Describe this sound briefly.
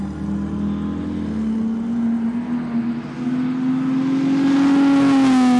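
Race car engines at high revs as cars go by on a road course, the engine note rising and falling in pitch with shifts and passes.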